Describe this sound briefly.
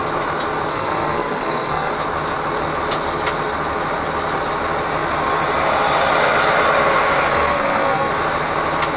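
Steady hum of a stopped vehicle's idling engine with outside noise, as heard from the dashboard.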